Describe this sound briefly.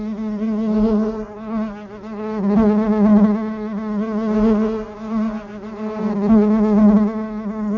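Bee buzzing in flight.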